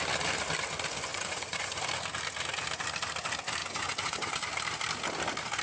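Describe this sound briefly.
Bristol Hercules two-row radial aero engine running steadily on a trailer-mounted test stand, propeller turning.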